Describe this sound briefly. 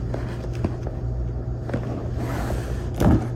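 Cardboard box being handled while its sides are opened.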